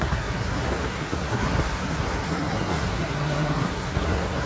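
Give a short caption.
A motorboat's engine running steadily at speed, with a steady low drone, under heavy wind buffeting on the microphone and the rushing of the boat's wake.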